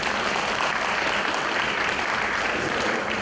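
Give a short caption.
Audience applauding.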